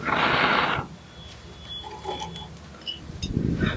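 A person blowing on a smouldering steel-wool ember under fatwood sticks to coax it into flame: one breath of about a second near the start. A second blow builds near the end, with faint clicks of sticks being placed in between.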